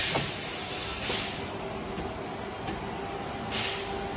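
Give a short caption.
PVC bag-making machine running with a steady hum, broken by about five short hisses of air from its pneumatic cylinders.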